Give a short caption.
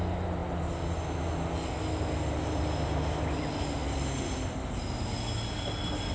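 DE10 diesel-hydraulic locomotive approaching, its engine running and growing steadily louder.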